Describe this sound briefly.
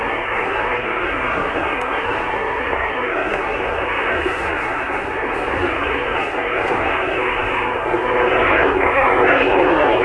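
Steady rushing noise over a telephone link from a ship at sea, cut to the narrow phone band.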